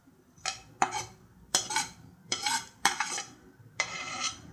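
A plate and utensil clinking and scraping against the rim of an aluminium pot as fried grated coconut is knocked off the plate into the curry: about six short clatters, a little under a second apart.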